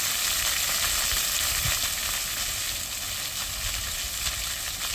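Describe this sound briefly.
Plaza fountain's water jets splashing onto the stone basin, a steady hiss that grows quieter as the jets shrink.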